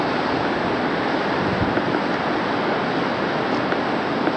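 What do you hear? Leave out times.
Steady, even rushing noise of sea surf at the shore.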